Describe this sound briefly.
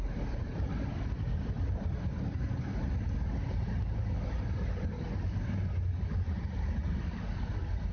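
Bogdan A09204 city bus heard from inside the cabin while driving: its diesel engine pulls with a heavy low rumble, its pitch climbing and dropping as it works through the gears.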